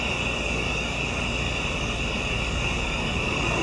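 Steady mechanical hum and hiss with a constant high-pitched whine, unchanging throughout.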